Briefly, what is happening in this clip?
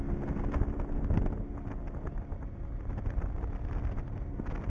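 Heavy wind noise on the microphone of a small boat under way, swelling and easing in gusts over the running of the boat's motor and its hull on the water.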